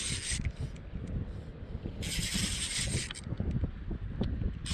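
Spinning reel cranked fast in three bursts of about a second each, a bright whirring, with pauses between: the jerk-and-reel rhythm of a snag-fishing retrieve. Low wind rumble on the microphone throughout.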